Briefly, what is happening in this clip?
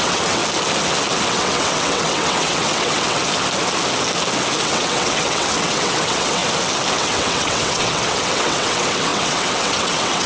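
Steady, continuous rain: an even hiss of many drops, with a few faint separate drop taps now and then.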